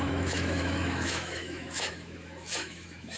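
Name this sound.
cleaver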